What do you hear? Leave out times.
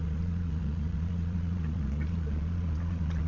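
A steady, loud, low machine drone with a constant hum.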